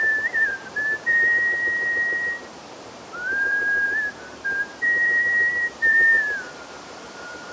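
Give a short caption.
A person whistling a slow tune in three long phrases of held notes joined by small slides, the last phrase stepping down and fading out.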